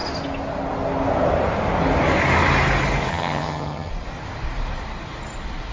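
A van pulling away and driving off: a low engine hum, then a rush of engine and road noise that swells about two to three seconds in and fades away.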